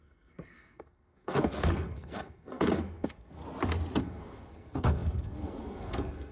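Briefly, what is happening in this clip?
Plastic tool cases knocking as they are shifted in a Snap-on Epiq toolbox drawer. After a short pause, the drawer slides shut and the next one slides open, with a run of knocks and rattles.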